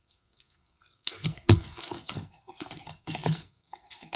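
Homemade slime being squeezed and kneaded in the hands, making an irregular run of sticky clicks and pops. It starts about a second in and is loudest about one and a half seconds in.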